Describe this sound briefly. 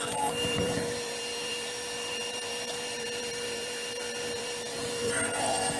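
Woodworking power tools running steadily in a series of short shots.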